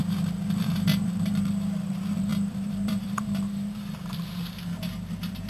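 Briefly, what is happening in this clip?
Microwave oven running with a steady low mains hum, while the metal inside arcs and burns with irregular crackling and sharp clicks.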